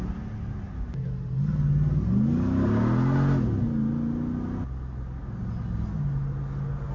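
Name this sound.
V8 engine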